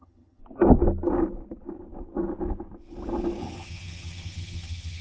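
Muffled underwater knocks and gurgling as a camera moves through river water. About two and a half seconds in it breaks the surface, and a steady high hiss of open air over the river takes over.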